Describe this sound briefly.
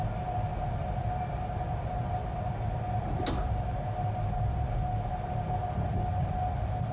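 Rumble of a moving passenger train heard inside the coach, steady throughout.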